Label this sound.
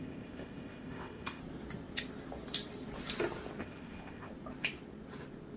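child eating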